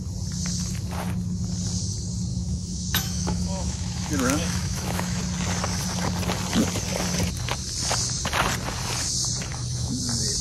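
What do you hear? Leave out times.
Outdoor chorus of insects chirping in a steady, evenly pulsing drone, over a low rumble.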